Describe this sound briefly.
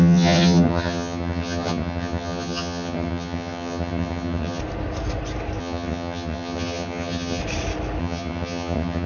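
Paper die-cut pieces rustling and being shuffled by hand in a plastic storage box, with light scrapes and clicks.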